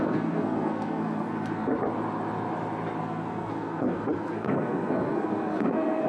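Aerial fireworks shells bursting overhead: a series of sharp bangs at irregular intervals, some in quick pairs, over a steady low background hum.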